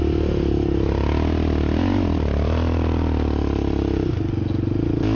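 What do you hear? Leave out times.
Off-road vehicle engine running hard while riding across sand dunes, with revs rising and falling under a steady rushing noise.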